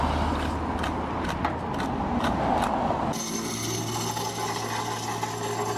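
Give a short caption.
Shovels and a rake scraping and spreading fresh asphalt.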